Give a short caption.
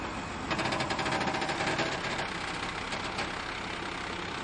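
Dump truck's diesel engine running steadily while its raised bed tips out a load of dirt.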